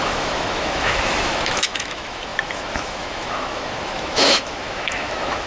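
Chopsticks clicking lightly against an iron pot and a wooden cup as hotpot is served, a few short clicks over a steady hiss. About four and a half seconds in comes a short, loud, breathy burst of noise.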